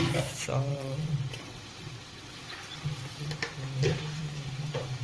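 Salt poured into a steel pot of frying masala, a brief hiss lasting about half a second right at the start, over a low steady hum.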